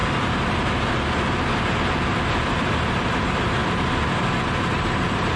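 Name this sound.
engine room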